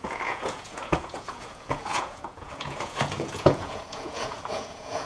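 Irregular knocks and scuffs of shoes on the wooden rungs of a ladder as a person climbs it, with some rustling.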